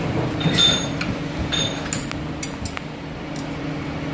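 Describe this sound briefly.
Hand tools clinking and tapping against the steel frame of a hand-lever gang punch while it is adjusted.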